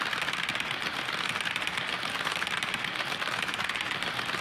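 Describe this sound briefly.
HO scale coal hopper cars rolling past on the track, their wheels making a steady, dense clicking and rattling on the rails.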